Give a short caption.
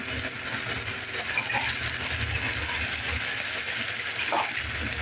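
Wooden spatula stirring and scraping rice with cumin and whole spices in ghee inside an aluminium pressure cooker, a steady rustling scrape with faint ticks of grains against the metal. The rice is being toasted in the fat before the water goes in.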